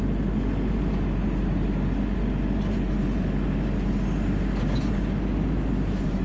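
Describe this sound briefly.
JCB 4CX backhoe loader's diesel engine running steadily, close up, while the hydraulics swing and move the backhoe arm and bucket. A few brief knocks stand out over the engine.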